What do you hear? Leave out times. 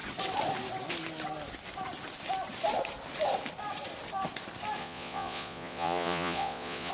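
Coonhounds barking treed, a steady string of short barks.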